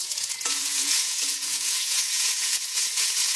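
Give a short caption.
Sliced onions sizzling and crackling as they fry in hot oil in a small kadai, stirred with a spatula.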